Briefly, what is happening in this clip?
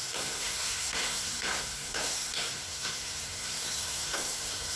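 Chicken pieces and sliced red onion sizzling in a stainless steel frying pan, with a steady hiss.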